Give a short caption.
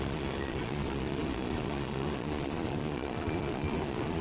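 R62 New York City subway train running, a steady rumble and rattle of steel wheels on rail.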